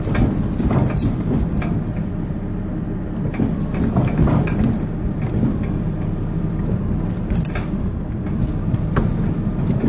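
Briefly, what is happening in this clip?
Telehandler's diesel engine running steadily as the boom lifts a wooden crate on its forks.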